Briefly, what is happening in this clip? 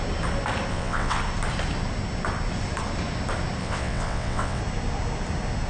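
Table tennis rally: the ball ticking sharply off the paddles and the tabletop in quick back-and-forth runs, with short pauses between points.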